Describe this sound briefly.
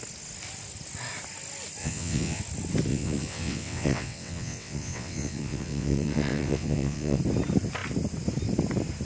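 Insects chirring faintly in the background at dusk, under uneven low rumbling noise on a phone microphone carried by a walking hiker.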